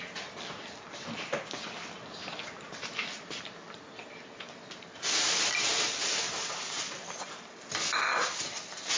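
A cat eating from a bowl of kibble mixed with wet food: small chewing and bowl clicks, then louder scraping and rustling about five seconds in and again briefly near the end.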